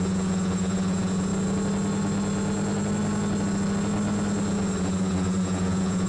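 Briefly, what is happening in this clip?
Four Turnigy D2830 1000KV brushless motors and propellers of an X550 quadcopter holding a steady throttle in low flight, heard from the frame-mounted camera as a steady, slightly muffled hum with a thin high whine above it.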